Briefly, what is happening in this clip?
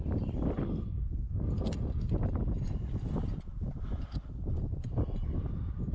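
Steady low rumble of wind on the microphone of a climber's body-mounted camera, with scattered clicks and scrapes of rope, gear and hands on sandstone as the climber moves up the rock.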